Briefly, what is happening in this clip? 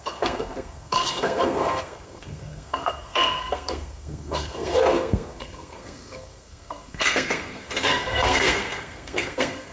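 A spatula stirring chicken and onions in a metal pressure cooker: faint, irregular scrapes and light clinks against the pot.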